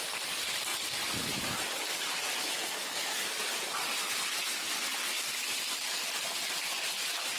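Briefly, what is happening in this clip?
Monsoon rain falling steadily, a dense even hiss of rain on the ground and surfaces.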